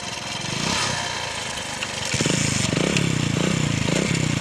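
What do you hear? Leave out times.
Hero Honda Splendor motorcycles' small single-cylinder engines running at a low steady pace.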